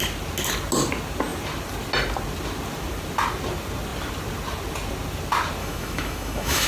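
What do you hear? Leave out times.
Metal fork and knife clinking and scraping against a dinner plate while food is cut and eaten, with some chewing. The clinks come scattered and irregular.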